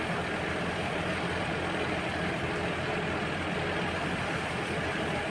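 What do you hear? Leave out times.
Tractor-driven thresher running steadily, the Massey Ferguson 385 tractor's engine working under load together with the threshing machine's own mechanical rumble. The sound is loud and even, with no change in pitch or level.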